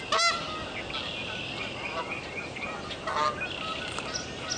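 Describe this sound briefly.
Canada geese honking. The calls come in clusters.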